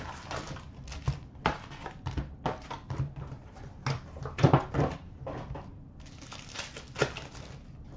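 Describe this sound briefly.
Foil-wrapped hockey card packs rustling and crinkling as they are handled, with irregular light taps and clicks as they are set down on a glass counter.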